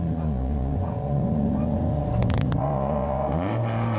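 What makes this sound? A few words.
race car engine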